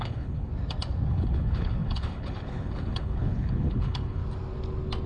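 Wind buffeting the microphone and a low road rumble from a bicycle rolling along pavement, with irregular clicks and rattles from the bike's front rack and frame over the bumps.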